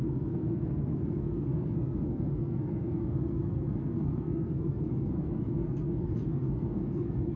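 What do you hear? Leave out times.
Steady in-flight cabin drone of a Boeing 737-8 MAX, heard from inside the passenger cabin: a low rumble from its CFM LEAP-1B engines and the airflow past the fuselage.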